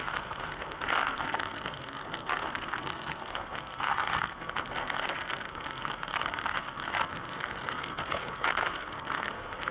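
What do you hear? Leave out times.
Bicycle riding fast along a dirt forest trail: a steady rush of wind and tyre noise.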